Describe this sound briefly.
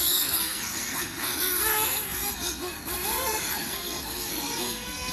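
Several fuel-powered RC off-road race cars running together, their small engines whining and revving up and down over one another as they race.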